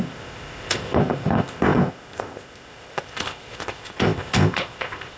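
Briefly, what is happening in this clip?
Hammer and pry tool knocking at a riveted cast-metal latch on a wooden trunk lid.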